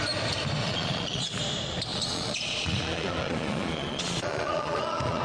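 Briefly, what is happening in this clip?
Live game sound in an echoing gym: a basketball being dribbled on a hardwood court, with repeated short knocks, under the shouts and chatter of players and onlookers.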